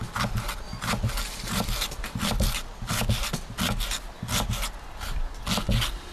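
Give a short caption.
Kitchen knife cutting through peeled onions on a thick round wooden chopping board.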